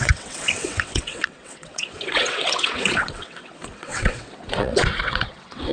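Seawater splashing and sloshing as a mesh hand net is swept through the shallows and lifted out dripping, with several sharp knocks and clicks along the way.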